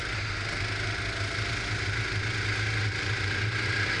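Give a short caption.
Racing kart engine heard from the driver's helmet at speed, its note climbing along the straights and dropping back as the driver lifts off for the corners, several times over, with a steady rush of wind noise.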